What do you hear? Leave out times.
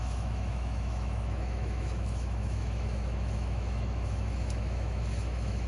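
Combine harvester's engine running steadily, a loud low drone.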